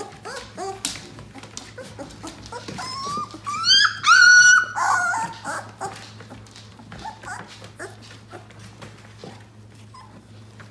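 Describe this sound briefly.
Yellow Labrador puppies, 18 days old, crying out as they play.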